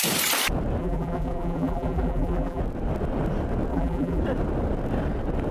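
A loud hiss cuts off suddenly under half a second in. It gives way to a motorcycle riding along at speed, its engine running steadily under wind rushing over the microphone.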